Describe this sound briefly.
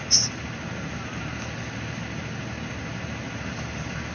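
Car engine idling steadily with a low hum.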